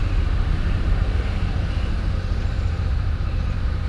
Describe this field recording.
In the square of the temple, Birds sound, Chicken sound, traffic sound, Sweeping voice